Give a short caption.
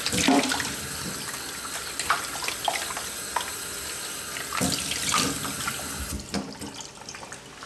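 Tap water running and splashing into a stainless steel kitchen sink, washing away dumped yeast slurry, with many small splashes and knocks.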